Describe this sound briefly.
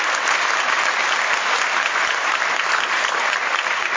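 Audience applauding.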